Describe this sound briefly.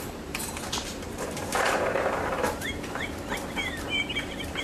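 A bird chirping: two phrases, each a few quick downward chirps ending in a rapid high trill. Two short bursts of rustling come before it.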